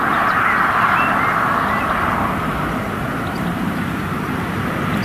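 A Class 66 diesel-electric freight locomotive hauling a container train, running as it approaches from a distance, a steady engine-and-rail noise that slowly grows louder. Small birds chirp over it now and then.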